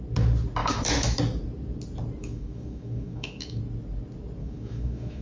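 Painting tools handled on the table: a quick run of sharp clicks and light taps about half a second to a second in, then a few single ticks.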